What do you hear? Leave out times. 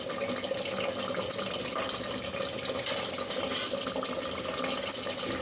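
Thick chicken gravy bubbling and sizzling in a metal pot over a low gas flame, a steady crackle of small pops. A steel spatula stirs and scrapes through it, with a couple of sharper clicks against the pot.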